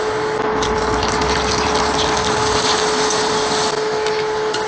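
Rice chips frying in hot oil in a stainless steel pan: a steady sizzle with a constant hum under it. A couple of light clicks come near the end.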